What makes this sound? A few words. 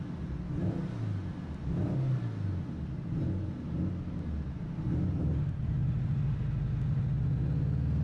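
car engine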